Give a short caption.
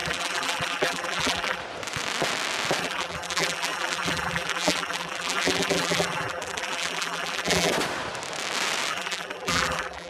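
Fireworks going off in rapid succession.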